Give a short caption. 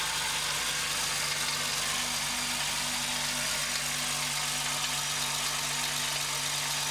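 2005 Jeep Wrangler Rubicon's 4.0-litre inline-six idling cold with the accessory belt off, with a tick that comes only on cold starts and goes away as the engine warms up.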